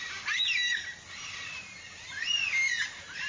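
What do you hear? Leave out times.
Several Carnaby's black-cockatoos calling over one another, a run of repeated wavering calls.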